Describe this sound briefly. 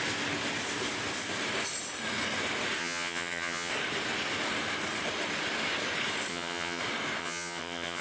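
CSX freight train rolling past.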